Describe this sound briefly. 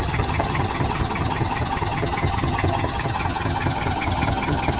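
Fishing boat's inboard engine idling, a low even throb with a steady fast pulse.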